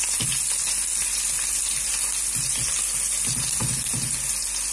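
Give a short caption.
Chopped garlic sizzling steadily as it fries in oil in a non-stick frying pan.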